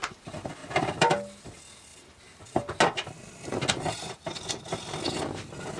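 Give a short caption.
Gun-cleaning brush scrubbing paint off shotgun parts in a metal trough: irregular rasping strokes, some quick and some drawn out.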